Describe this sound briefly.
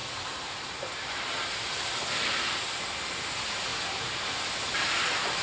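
R class 4-6-4 steam locomotive R766 and its train passing at low speed: a steady rushing noise that grows louder as it nears, with a few louder surges.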